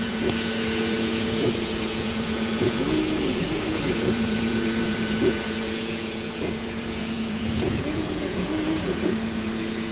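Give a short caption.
3D printer running a print: its stepper motors hum in steady tones that keep bending up and down in pitch as the printhead speeds up and slows through its moves.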